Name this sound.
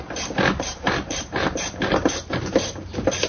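ratchet wrench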